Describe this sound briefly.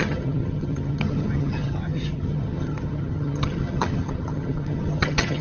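Skateboard wheels rolling over a concrete sidewalk, a steady rumble with sharp clacks from the board and wheels hitting cracks and the ground.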